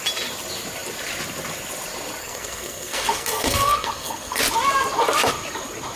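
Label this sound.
chicken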